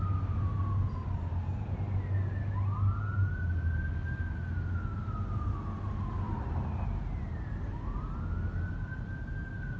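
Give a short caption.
Emergency vehicle siren in wail mode: the pitch sweeps up quickly.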